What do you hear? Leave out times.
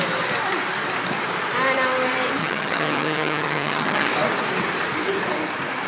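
Background chatter: several people talking at once in a busy room, with no words standing out.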